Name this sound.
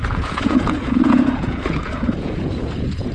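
motorcycle engine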